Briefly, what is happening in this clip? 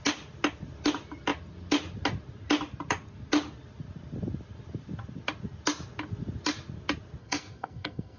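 Hammer blows on a wooden block held against a fire pump's casing, knocking it into place.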